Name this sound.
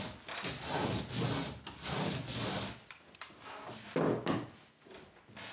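ink roller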